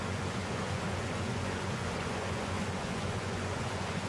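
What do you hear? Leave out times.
Fast stream water rushing and churning through a rocky channel: a steady, unbroken rush.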